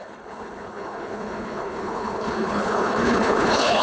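Honeybees of a calm colony humming steadily around an open hive while a frame of bees is held up, under a rushing noise that grows steadily louder.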